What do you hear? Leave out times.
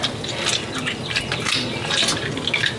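Hands folding and stretching a hot lump of fresh mozzarella curd over a pot of hot water: faint, irregular wet squishes and drips.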